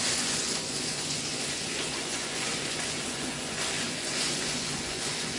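Food sizzling steadily on a Korean barbecue grill: a faint, even crackle.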